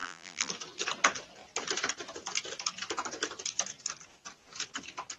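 Typing on a computer keyboard: a quick, faint, irregular run of key clicks that stops just before the end.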